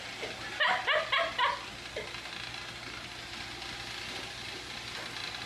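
A person laughing in four quick bursts about half a second in, over the faint steady running of a robot vacuum cleaner.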